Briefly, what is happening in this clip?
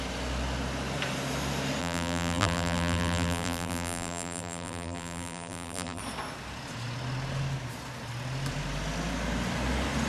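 Cummins L10G natural-gas engine of a WhiteGMC rail-arm Amrep garbage truck, revving up and dropping back again and again.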